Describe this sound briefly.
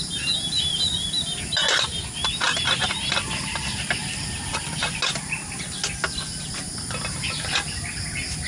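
Several sharp clinks and knocks of metal camp cookware being handled and set on a camping stove on a table.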